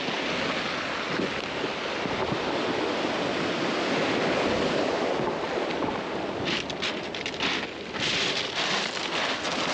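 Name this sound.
ocean waves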